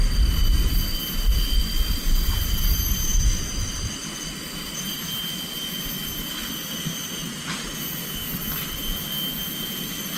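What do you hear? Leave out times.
Forest insects chirring steadily at several fixed high pitches, layered over each other without a break.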